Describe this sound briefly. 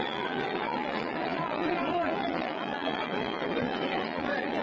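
Large crowd of people talking and calling out at once, an even babble of many overlapping voices.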